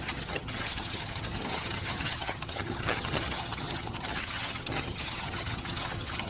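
Paper burger wrapper crinkling and rustling as hands unfold it to bare the burger, a continuous irregular crackle over a steady low hum.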